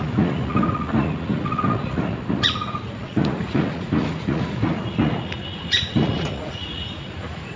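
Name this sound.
insects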